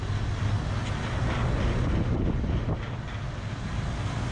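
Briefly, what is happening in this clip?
Packaged air-conditioning units running: a steady low compressor hum under the even rush of the condenser fans.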